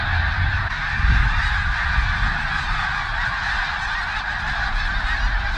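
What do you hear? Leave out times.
A huge flock of snow geese calling all at once, a dense, steady wall of honking.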